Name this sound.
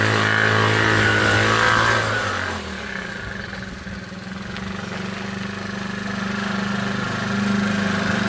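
ATV engine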